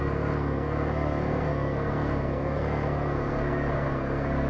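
Yamaha Grizzly 700 ATV's single-cylinder four-stroke engine running steadily under load as the quad climbs a steep trail in four-wheel drive.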